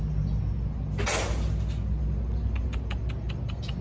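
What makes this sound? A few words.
engine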